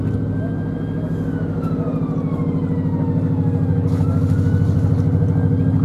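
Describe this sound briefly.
Narrowboat's diesel engine running steadily at cruising speed.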